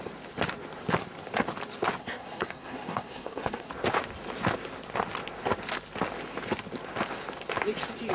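Footsteps of a person walking at a steady pace, about two steps a second, each step a short crisp scuff.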